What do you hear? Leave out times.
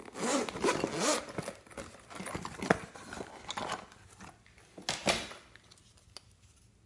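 Close-up handling of makeup cases and cosmetic tubes: irregular bursts of rustling and scraping as the plastic cases are turned and opened by hand.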